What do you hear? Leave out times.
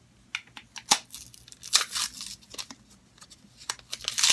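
Maybelline Baby Lips lip balm packaging being torn and crinkled open by hand, in a series of short rasping tears with pauses between them.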